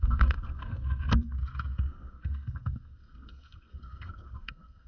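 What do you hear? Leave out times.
Diver's breathing heard underwater on a closed-circuit rebreather.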